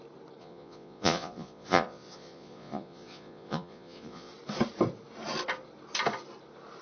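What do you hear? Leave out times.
Metal clinks and knocks as the Allen bolts come out and a welded aluminium short sump is worked free and lowered from a Subaru EJ20 engine.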